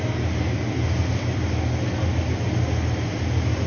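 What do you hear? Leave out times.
Steady low drone of a passenger ferry's engines under way, heard from on board, with an even rushing noise over it.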